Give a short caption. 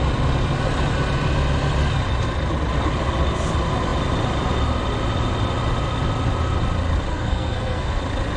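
Motorcycle engine running during a ride in traffic, its low hum shifting in pitch a few times, over a steady rush of noise.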